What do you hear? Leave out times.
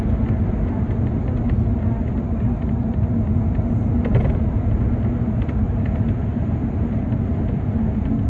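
City bus running, heard from inside the cabin: a steady engine and road rumble with a low hum that fades as the bus slows in traffic.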